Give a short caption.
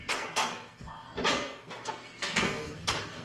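Steel cowl induction hood clanking and knocking against the car body as it is held up and shifted into place for fitting: a series of sharp metal knocks at irregular intervals.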